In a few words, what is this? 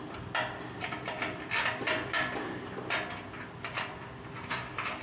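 nut and bolt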